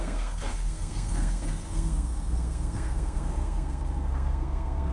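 A fishing boat's engine running with a steady low rumble. A few brief knocks come in the first second.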